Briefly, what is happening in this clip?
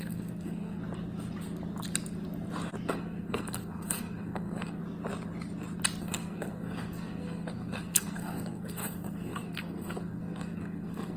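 Close eating sounds: chewing and crunching, with scattered short clicks of fingers picking food from a plate, over a steady low hum.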